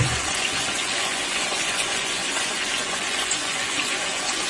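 Chicken pieces sizzling steadily in a frying pan with a little liquid just poured in. There is a short thump just after the start.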